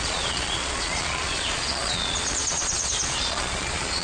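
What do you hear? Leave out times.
Songbirds calling.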